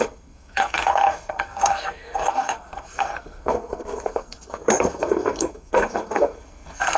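Wooden clothespins and clothespin halves clicking and clattering as they are handled and set down one by one on a cutting mat: many irregular sharp knocks, starting about half a second in.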